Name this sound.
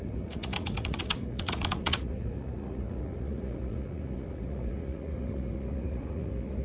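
clicking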